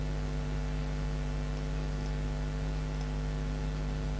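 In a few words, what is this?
computer mouse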